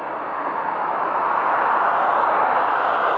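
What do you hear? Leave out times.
Class 6400 diesel-electric shunting locomotive working a long string of flat wagons, a steady rumble of engine and rolling wagons.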